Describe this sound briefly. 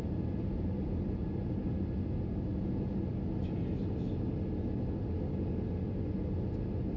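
Steady cabin noise of an Airbus A321-211 in cruise: the even low rumble of airflow and its CFM56 engines, with a faint steady high whine running through it.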